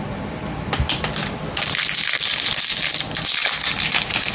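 A Topps Chrome baseball card pack's foil wrapper being torn open by hand and crinkling. A few faint rustles come about a second in, then dense crinkling from about two seconds in.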